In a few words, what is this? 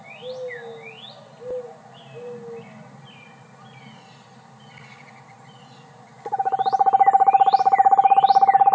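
owl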